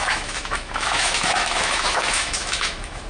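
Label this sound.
book pages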